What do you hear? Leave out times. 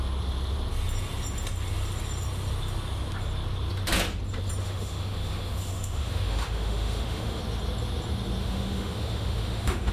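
KiHa 20 diesel railcar's engine running with a steady low rumble as the railcar pulls away from the station, heard from inside the car.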